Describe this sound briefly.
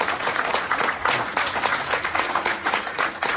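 Audience applauding: a dense, steady round of clapping from a roomful of people.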